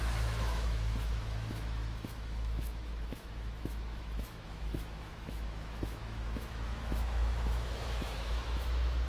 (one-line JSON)
{"title": "Olsztyn, Polska - Zatorze - sound walk", "date": "2013-02-01 22:17:00", "description": "Sound walk. Winter. Snow is already melted. Microphones hidden in clothing.", "latitude": "53.79", "longitude": "20.49", "altitude": "136", "timezone": "Europe/Warsaw"}